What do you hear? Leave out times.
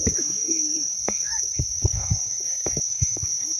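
Outdoor ambience on an open grass field: a steady high-pitched hum throughout.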